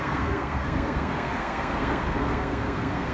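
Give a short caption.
Steady city street traffic, with cars driving past and an MBTA Neoplan electric trolleybus running among them.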